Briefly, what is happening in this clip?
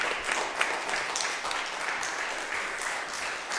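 Audience applauding.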